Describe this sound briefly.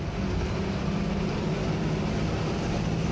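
Steady drone of a bus engine and road noise from inside a moving bus.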